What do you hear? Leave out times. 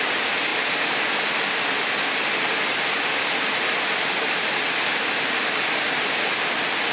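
Small waterfall pouring into a rock pool: a steady, even rush of falling water that does not change.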